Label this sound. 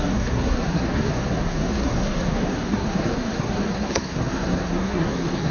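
ambient noise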